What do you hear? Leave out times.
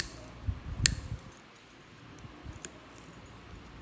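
Nail nippers cutting a thick, crumbling toenail: a series of sharp snaps as the jaws bite through the nail, the loudest about five, with low handling thumps in between.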